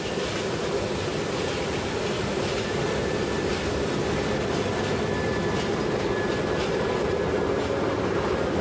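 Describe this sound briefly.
Two PKP SM42 diesel locomotives passing close by at low speed, their diesel engines running loud and steady, with the sound building as they go past.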